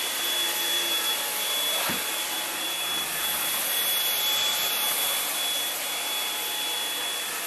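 MooSoo K17 cordless stick vacuum running on its high setting, its motorized brush roll spinning as the head is pushed over a ribbed carpet mat: a steady rushing hiss of suction with a thin high whine over it.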